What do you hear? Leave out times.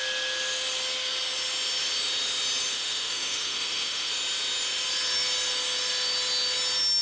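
Benchtop table saw running with a steady whine while its blade cuts lengthwise through a long board that is being pushed along the rip fence.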